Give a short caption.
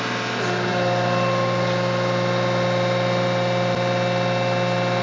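1943 metal planer running, its table traversing a cast-iron straight edge under the cutting tool with a steady mechanical hum made up of several fixed tones.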